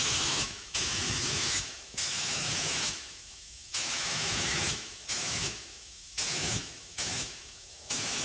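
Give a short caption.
Compressed-air paint spray gun hissing in short bursts as the trigger is pulled and released over and over, spraying paint onto a tractor wheel rim, with a couple of longer pauses. A fainter steady hiss runs between the bursts.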